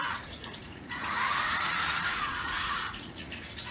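Small DC gear motors of an Arduino robot car whirring as it drives, a steady whir starting about a second in and stopping about three seconds in.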